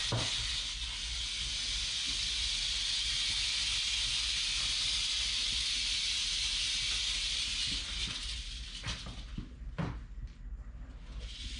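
Large adult Mexican west coast rattlesnake (Crotalus basiliscus) rattling its tail in a steady high buzz while being lifted out of a tub with a snake hook, the species' defensive warning. The buzz dies away about nine seconds in.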